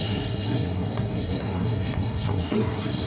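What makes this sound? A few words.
birds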